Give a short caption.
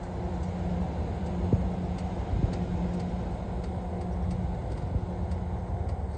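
Steady low rumble of a vehicle driving at highway speed, heard from inside the cab: road and engine noise with a constant low hum.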